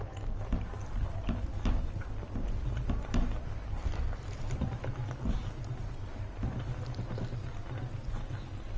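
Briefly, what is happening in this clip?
A person chewing mouthfuls of rice and egg curry, eaten by hand, with small clicks from the mouth throughout.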